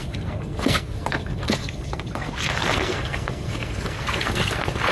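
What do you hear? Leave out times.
A small rowing boat knocking and clunking at the bank: irregular sharp knocks.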